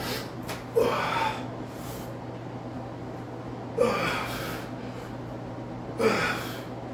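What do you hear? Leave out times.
A man's forceful exhalations with short grunts, about five in all, each one sudden and falling in pitch: exertion breathing during kneeling overhead dumbbell presses.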